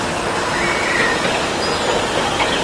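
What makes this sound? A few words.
ambience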